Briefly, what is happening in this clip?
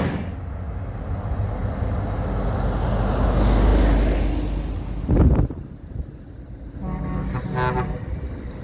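Truck air horns sounding.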